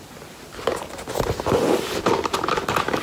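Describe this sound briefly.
Handling noises: light knocks and rustling of packaging as cosmetics are moved about.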